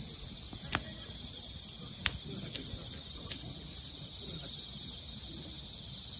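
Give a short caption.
A steady high-pitched chorus of night insects, with a wood campfire crackling in scattered single sharp pops.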